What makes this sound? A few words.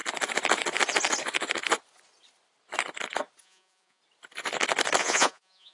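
knife sawing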